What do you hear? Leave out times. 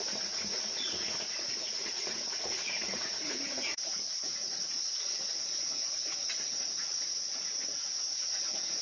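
A steady, high-pitched chorus of night insects, such as crickets, over a light background hiss.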